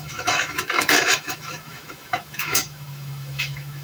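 Scattered light taps and crinkles of a thin plastic bottle as a whole mackerel is pushed down into it, the sharpest tap about a second in, over a steady low hum.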